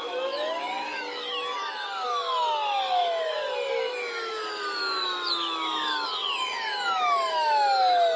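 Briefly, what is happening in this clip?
Hiss of static from a roomful of weather radios picking up a NOAA Weather Radio station that has dropped off the air.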